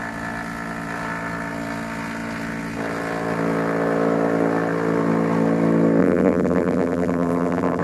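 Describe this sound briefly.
Disc wood chipper running with a steady mechanical hum while scraps of wood veneer are fed in on its conveyor belt.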